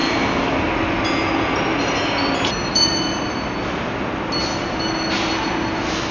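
Glass rods of a reactive sound installation ringing with scattered high, chime-like tones that start and stop, over a steady rumbling noise and a low hum.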